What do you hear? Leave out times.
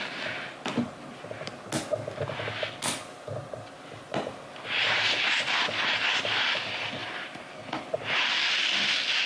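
A soft white duck-shaped squeeze toy from Daiso being stretched and squeezed by fingers close to the microphone. It makes three bursts of crackly, rustling squish.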